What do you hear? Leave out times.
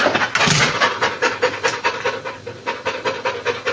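Rottweiler panting rapidly and rhythmically, close up. A few sharp knocks break in along the way.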